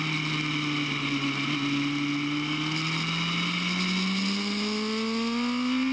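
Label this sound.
motorcycle engine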